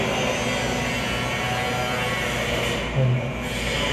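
A steady electrical hum with hiss, and a short low voice sound a little after three seconds in.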